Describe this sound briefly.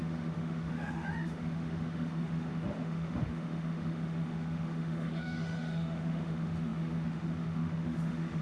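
A kitten meowing.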